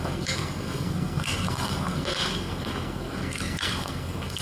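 Close-up mukbang eating sounds: chewing and wet lip-smacking on saucy fried chicken lollipop, with several sharp smacks at irregular intervals.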